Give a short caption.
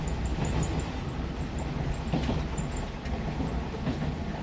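Diesel railcar running steadily along single track, heard from the cab: a continuous low engine and running rumble with occasional clicks of the wheels over rail joints.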